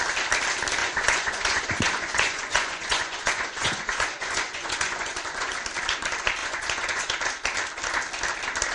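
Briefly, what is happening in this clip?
Audience applauding steadily.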